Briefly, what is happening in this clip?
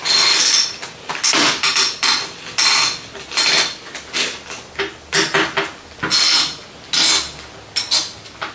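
Irregular metallic clicks, taps and short scrapes of hands working inside a steel PC case while fitting a motherboard.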